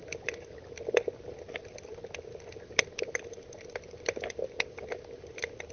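Underwater recording of toadfish calling: a steady drone at one pitch over irregular sharp clicks and crackle. The toadfish are calling at a lowered pitch, less often, in response to the hurricane that had just passed.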